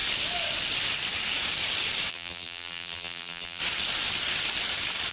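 Audience applauding steadily, a dense clatter of many hands that fades as the speaker resumes.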